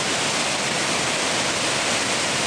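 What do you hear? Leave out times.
Water pouring from the open spillway gates of a concrete dam into the basin below: a loud, steady rushing of falling water and spray.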